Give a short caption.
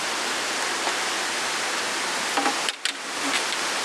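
Steady rush of flowing water, an even hiss.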